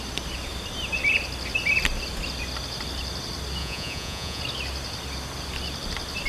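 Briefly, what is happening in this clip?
Insects buzz in a steady, pulsing drone.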